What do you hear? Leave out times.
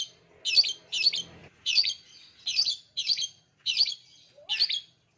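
Long-tailed shrike (cendet) calling: a fast, unbroken run of harsh chattering notes.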